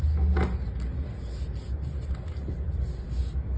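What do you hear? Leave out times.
Hands handling a cloth tape measure and a chain of T-shirt yarn on a tabletop: soft rubbing and rustling.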